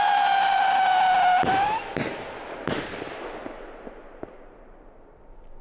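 Lesli Sputnik howling fireworks tubes: a shell's loud, steady howl in flight, slowly sinking in pitch, cuts off about two seconds in. Three sharp bangs of bursting shells follow in quick succession, their echoes fading, with a couple of fainter pops near the end.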